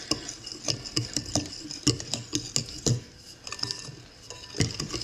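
Danish dough whisk stirring flour into wet batter in a mixing bowl: irregular clinks and taps of the wire loop against the bowl, with a soft scraping stir between them.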